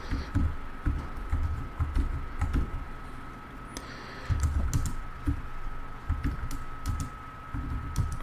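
Typing on a computer keyboard: irregular keystroke clicks in short runs, with a faint steady high tone underneath.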